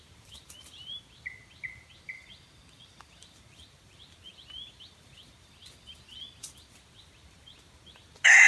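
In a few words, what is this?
rooster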